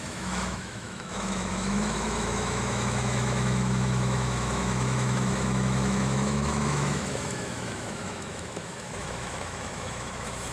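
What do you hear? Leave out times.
1994 International 8300 truck tractor's diesel engine running as the tractor drives slowly around the lot. The engine note rises and falls several times as the throttle and gears change.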